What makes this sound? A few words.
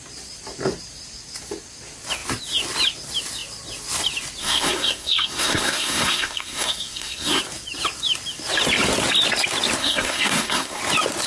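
chicken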